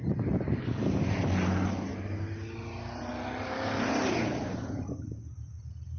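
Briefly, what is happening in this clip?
Race team cars carrying bikes on roof racks drive past close by, one after another.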